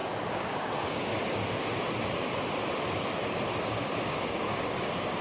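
Steady rush of water from a low creek waterfall spilling over a rock ledge.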